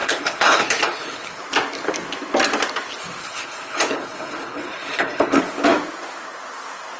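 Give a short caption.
Scattered clicks, taps and scrapes of hard drives, cables and a screwdriver being worked inside a Dell XPS desktop's steel case.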